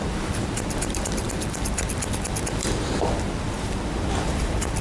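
Hair-cutting scissors snipping short hair in quick, faint clicks, about five snips a second. A run of about a dozen snips starts about a second in, then a pause, then more snips near the end.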